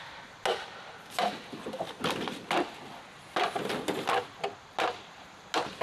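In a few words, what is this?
machete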